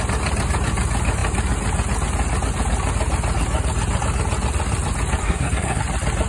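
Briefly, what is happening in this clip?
Russell steam traction engine driving a threshing machine by a flat belt, threshing grain bundles: a steady mechanical clatter and rumble with a fast, even rhythm.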